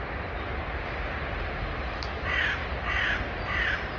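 A bird gives three short harsh calls in quick succession, about half a second apart, starting a little past the middle. A single sharp click comes just before the first call, over a steady low outdoor rumble.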